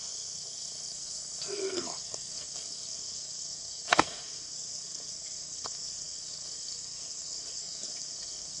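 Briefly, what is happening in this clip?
Heavy old wooden barn tier rails, termite-damaged, knocking as they are handled and laid on the ground.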